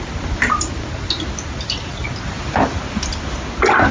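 A beagle puppy's paws splashing and dabbing in shallow bathwater in a tub: a few soft, scattered splashes and drips, the loudest near the end.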